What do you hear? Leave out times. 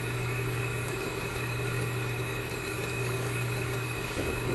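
Steady electrical hum and room noise.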